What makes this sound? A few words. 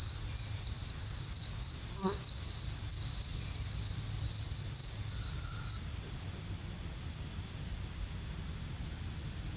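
crickets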